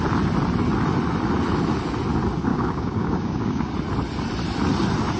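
Wind buffeting the microphone over small waves breaking and washing up a sandy beach, a steady rushing noise with an uneven low rumble.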